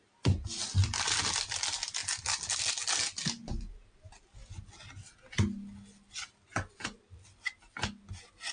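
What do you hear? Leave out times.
Trading cards being handled, with short snaps and taps as they are flicked through and set down.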